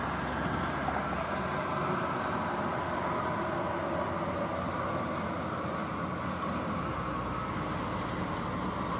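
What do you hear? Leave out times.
Highway traffic.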